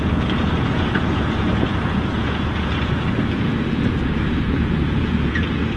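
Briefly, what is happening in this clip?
John Deere tractor diesel engines running steadily under load while pulling ploughs through the soil.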